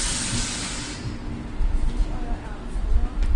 Limburg (Lahn) ZOB Süd, Limburg an der Lahn, Deutschland - Frühzug nach Frankfurt
Einfahrender Zug; Fahrgäste